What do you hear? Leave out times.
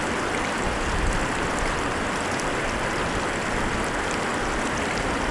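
Mountain stream rushing over stones: a steady wash of flowing water.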